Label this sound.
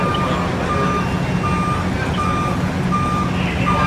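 backup alarm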